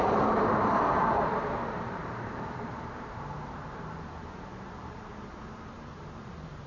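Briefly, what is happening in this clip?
A motor vehicle passing by.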